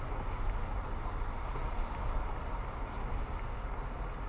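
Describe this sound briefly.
Steady road noise heard inside a car cabin at highway speed: tyres on wet pavement and the car's own running, with a strong deep rumble.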